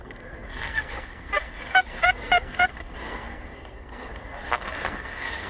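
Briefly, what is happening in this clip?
XP Deus metal detector sounding a quick run of four short beeps as the coil passes over a buried target, after a few fainter ones.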